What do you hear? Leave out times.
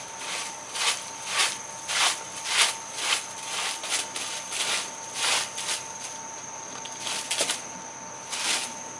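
Insects chirring steadily.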